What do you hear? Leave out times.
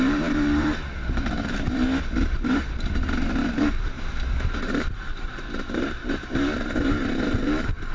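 Two-stroke KTM 250 SX dirt bike engine, heard from a handlebar camera while riding a trail, revving up and dropping back over and over as the throttle is worked. Scattered knocks and clattering from the bike over the rough ground run through it.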